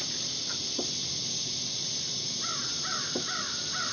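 Melted butter sizzling steadily on a hot Blackstone flat-top griddle. About two and a half seconds in, a bird calls four times in quick succession.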